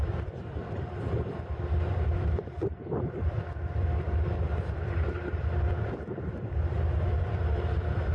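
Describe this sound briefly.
Diesel locomotive engines running steadily: a deep rumble under a steady droning hum.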